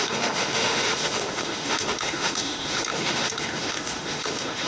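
A socket and nut clicking and tapping against the ignition coil mounting as the nut is worked into the socket: a series of short, sharp, irregular clicks, the loudest about four and a half seconds in.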